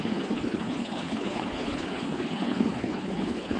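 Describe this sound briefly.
Steady rushing and splashing of water along a fishing kayak's hull as it travels across open lake water.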